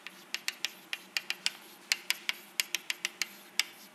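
A stick of chalk writing capital letters on a blackboard: an irregular run of sharp taps and short scrapes, about five a second, over a faint steady room hum.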